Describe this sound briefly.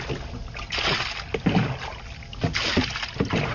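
Water being bailed out of the bottom of a flat-bottomed metal boat with a cut-off plastic jug.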